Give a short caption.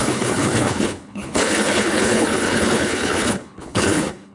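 Cordless drill boring through a flat steel bar, running loud under load in long stretches with a few brief pauses.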